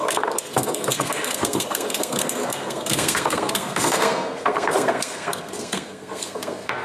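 Tecball foosball table in fast play: rapid, irregular knocking and rattling of the steel rods and plastic players as the ball is struck and passed.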